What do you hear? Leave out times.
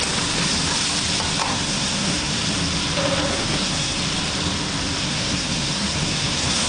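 Meat and vegetables frying in a wok over a high gas burner: a steady sizzle with the hiss of the flame.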